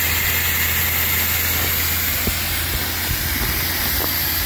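Steady hiss of steam blowing off from the safety valve of a 5-inch gauge live steam model Garratt locomotive, which has just lifted at about 95 psi as the boiler reaches working pressure.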